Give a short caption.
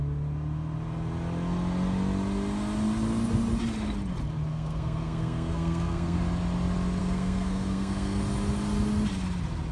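Turbocharged Honda Civic four-cylinder heard from inside the cabin, accelerating hard.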